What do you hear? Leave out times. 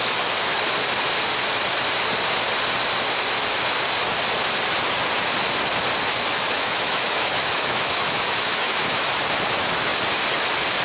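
Steady, loud rush of wind noise on an action camera's microphone on a motorcycle at cruising speed.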